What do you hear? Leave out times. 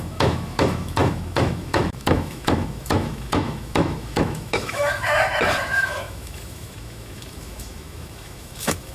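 Cleaver chopping raw pork into mince on a thick wooden chopping board.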